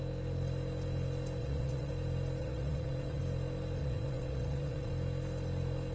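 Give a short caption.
Steady low electric hum with a slight even pulse and a faint high-pitched whine above it, unchanging throughout.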